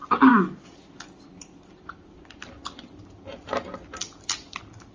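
Steamed snow crab leg shells being cracked and pulled apart by hand, a run of small, sharp, irregular clicks and snaps. A brief vocal sound comes about half a second in.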